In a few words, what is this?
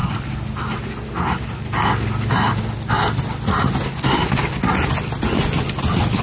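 horse hooves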